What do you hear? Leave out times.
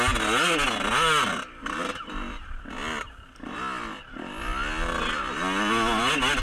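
Dirt bike engine revving up and down over and over, its pitch rising and falling in quick swells as the bike is ridden.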